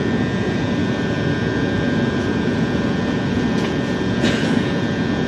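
Southern Class 377 electric multiple unit standing at the platform, its onboard equipment running with a steady hum and a few steady high whining tones.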